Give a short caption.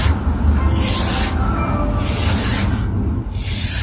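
Fork tines scraped lengthwise along a peeled cucumber to score grooves in its flesh for a decorative pattern.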